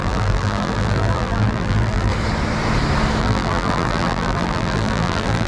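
Steady road traffic noise from passing cars, with a continuous low rumble and a faint steady hum.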